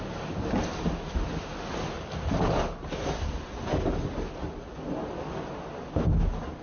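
Rustling and knocking as a leather sofa's plastic wrap and cardboard packaging are handled, with a few separate bursts and a heavy low thump about six seconds in.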